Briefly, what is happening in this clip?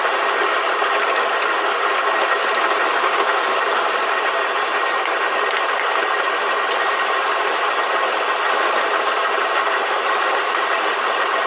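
Atlas 10-inch lathe running steadily at high speed while 320-grit sandpaper on an MDF board is held against the spinning workpiece face to polish it flat.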